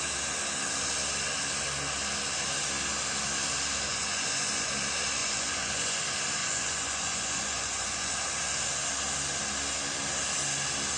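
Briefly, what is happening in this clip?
CASA C-212 Aviocar's twin Garrett TPE331 turboprop engines running steadily at ground idle, propeller drone and turbine whine together.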